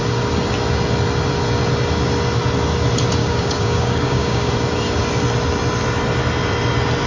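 Steady low rumble and hum with a faint constant tone, unchanging throughout, like a running fan or appliance in the room.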